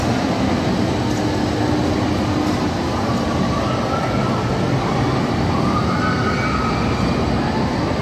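Steady rumble of roller coaster cars running along a steel track, with a faint high whine rising and falling about five and a half seconds in.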